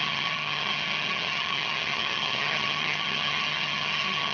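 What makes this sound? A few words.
videotape playback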